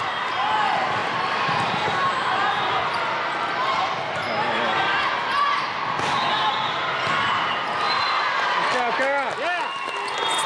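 Volleyball rally in a large, echoing hall: the ball is struck with sharp slaps, two standing out about six seconds in and near the end, over steady chatter and shouts from players and spectators.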